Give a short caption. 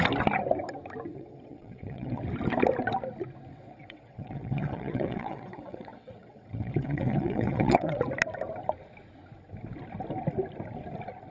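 Scuba regulator exhaling.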